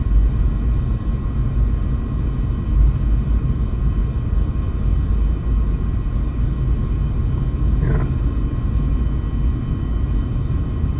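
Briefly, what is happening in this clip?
Steady low rumble inside a parked car's cabin, with faint steady high-pitched whines above it.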